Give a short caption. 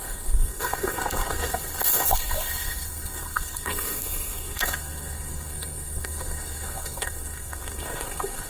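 Creek water sloshing and swishing around a wading angler's legs.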